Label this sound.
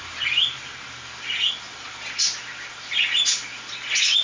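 bird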